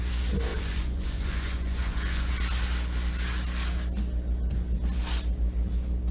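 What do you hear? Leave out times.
Hands rubbing and spreading flour across a countertop: soft, uneven swishing over a steady low hum.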